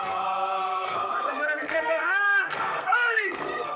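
A group of male mourners chanting a nauha in unison while beating their chests in time (matam). The sharp chest slaps land about once every 0.8 seconds. In the middle, a voice rises and falls in two long cries over the chant.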